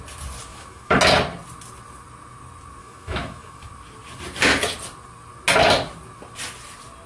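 Kitchen clatter from things being handled and set down: five separate sharp knocks and bangs, three of them loud, each with a short ring after it.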